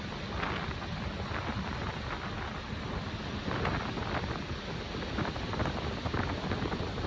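Wind buffeting the microphone on a moving ferry's open deck, in uneven gusts over a steady low rumble, with water rushing past the hull.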